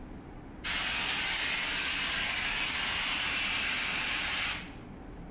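Steady noise hiss from a signal-generator app played through a mobile phone's speaker. It switches on about half a second in and cuts off sharply about four and a half seconds in.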